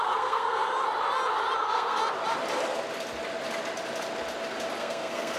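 A shed full of laying hens clucking and chattering together. About halfway through, a steady machine hum with fast, light clicking joins in.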